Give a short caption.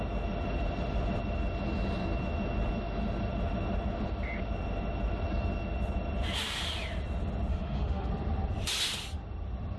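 BNSF diesel-electric freight locomotive standing at idle close by, a steady heavy rumble with a constant tone over it, while a grain train of covered hoppers rolls past on the next track.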